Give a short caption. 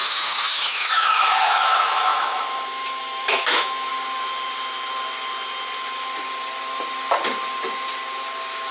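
A power miter saw finishing a cut in wood.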